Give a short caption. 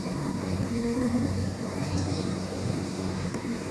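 Outdoor ambience with scattered birdsong.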